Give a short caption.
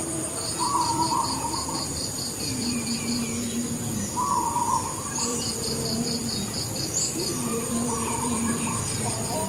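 Insects droning and trilling steadily in a rain-soaked field.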